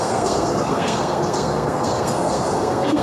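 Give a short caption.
Creek water running steadily.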